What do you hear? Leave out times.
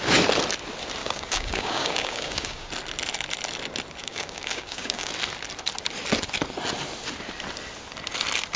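Plastic wrapping crinkling and rustling as it is handled in the hands, in uneven spells with small clicks, along with the rustle of gear being moved about in a pack.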